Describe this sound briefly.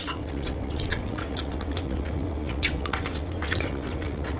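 Close-up mukbang eating sounds: chewing and biting with wet mouth clicks and the odd clink of cutlery or dishes, over a steady low hum.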